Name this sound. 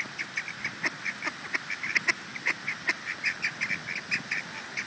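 duck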